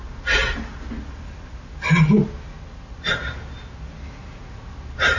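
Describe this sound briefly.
A woman breathing hard while holding an elbow plank.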